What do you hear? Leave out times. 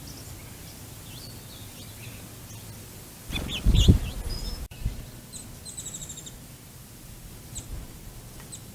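Songbirds chirping in the background, short high chirps and twitters scattered throughout over a low steady hum.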